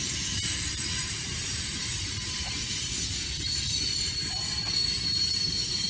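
Freight train cars rolling past, with a steady rolling noise of steel wheels on the rails. A thin, steady high-pitched whine comes in about two-thirds of the way through.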